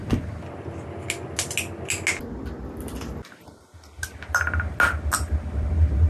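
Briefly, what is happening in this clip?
Close-miked mouth sounds of biting and chewing soft gummy candy.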